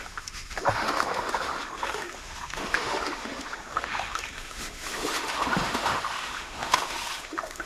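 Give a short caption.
Water splashing and sloshing around a wooden canoe while a hooked snakehead is fought on a rod and reel.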